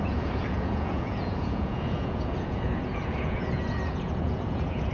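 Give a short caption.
Outdoor dawn ambience.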